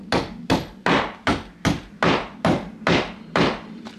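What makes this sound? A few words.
hammer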